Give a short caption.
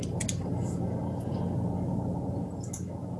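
Steady low hum picked up by an open microphone, with a few faint, scattered clicks.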